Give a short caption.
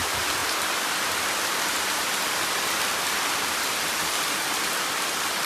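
Steady rain falling on leafy garden plants, an even hiss.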